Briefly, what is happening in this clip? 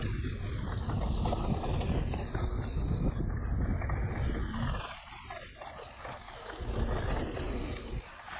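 Wind rushing over the camera microphone as a mountain bike rolls down a dry dirt trail, with the tyres crunching and rattling on the loose surface.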